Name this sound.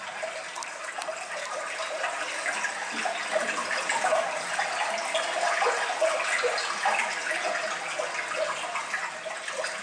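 running water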